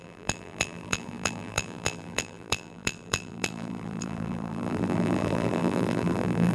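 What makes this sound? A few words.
bearing installation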